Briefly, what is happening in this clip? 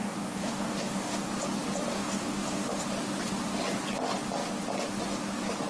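A cat licking ice cream out of a paper pint carton with its head inside it: faint, irregular little licking clicks and scrapes against the carton.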